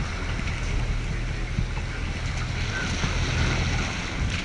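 A fishing boat's engine running with a low, steady hum, under wind and the wash of choppy sea.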